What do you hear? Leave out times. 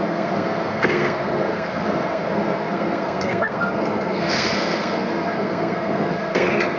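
Machinery running with a steady hum.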